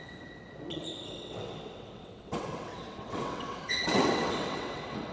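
Badminton rally: several sharp racket strikes on the shuttlecock, each ringing and echoing in a large hall, the loudest about three and a half seconds in.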